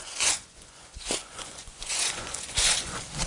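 Footsteps crunching through dry leaf litter at a walking pace, about one step every second, growing louder in the second half.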